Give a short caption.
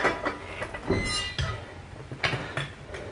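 Scattered light metallic clicks and knocks.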